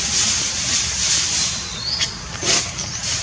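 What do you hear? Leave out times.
Outdoor background noise: a steady high hiss over a low rumble, broken by a few sharp clicks and two brief, faint high chirps.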